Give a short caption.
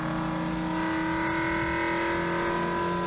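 Shelby GT500's supercharged V8 under hard acceleration.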